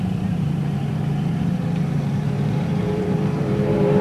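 Drag boat engines racing down the lake course, heard from a distance as a steady drone that grows louder near the end.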